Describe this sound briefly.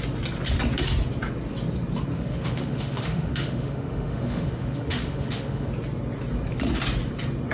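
Irregular light clicks and taps with a handful of louder knocks scattered among them, over a steady low hum.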